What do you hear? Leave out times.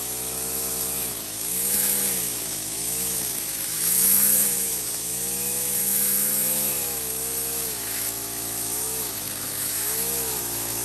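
Stihl FS 91 R string trimmer's 4-MIX engine running under load while its line head cuts tall, thick grass.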